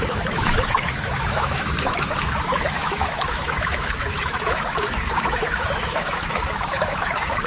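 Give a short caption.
Steady hiss of running creek water, with a few soft clicks.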